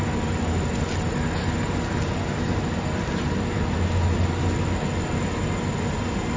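Steady low background rumble with an even hiss, unchanging throughout, with no distinct events.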